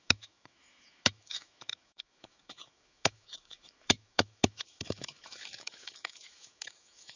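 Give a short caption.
A metal digging bar jabbing and prying into wet, gravelly soil.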